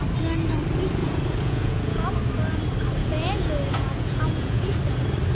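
Steady rumble of street traffic, with a sharp click about three and a half seconds in.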